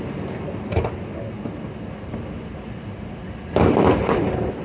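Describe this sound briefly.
Fireworks shells bursting.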